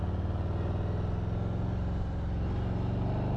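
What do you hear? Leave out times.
2017 Harley-Davidson Road Glide Special's Milwaukee-Eight 107 V-twin running under way. The engine pulls up in pitch and drops back several times as the rider accelerates and changes gear.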